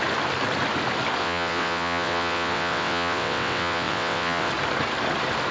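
Steady rush of a small rocky river, water running over and between rocks.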